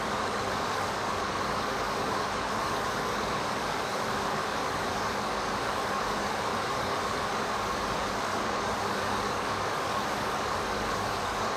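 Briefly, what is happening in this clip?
Steady industrial noise of a conventional power station near its furnace: a dense, unbroken rush with a constant low hum and a held mid-pitched tone running through it.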